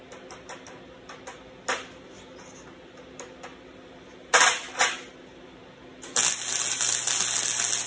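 Steel chain links clink sharply a few times as they are set in place with pliers. A short welding tack follows, a buzzing crackle lasting nearly two seconds, with the welder turned down to low heat for thin metal. A steady hum from the welding machine runs underneath.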